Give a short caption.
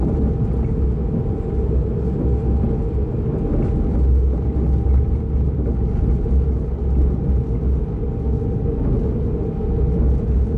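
Running noise inside a Pendolino train's passenger cabin at speed: a steady rumble of wheels on rails under a constant mid-pitched drone.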